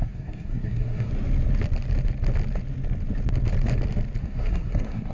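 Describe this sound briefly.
A 2016 Specialized Enduro Expert Carbon mountain bike rolling fast down dirt singletrack, its tubeless tyres rumbling and the bike clattering in quick, irregular ticks over stones and roots. Heavy wind rumble on the microphone runs under it.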